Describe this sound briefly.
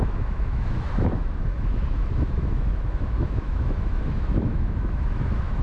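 Car driving along a road.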